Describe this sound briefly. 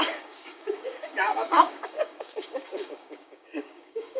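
Human voices.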